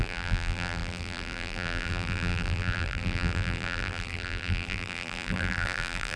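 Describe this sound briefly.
Mountain bike rolling over a gravel path: tyres crunching, the bike rattling on the rough surface, and wind on the microphone.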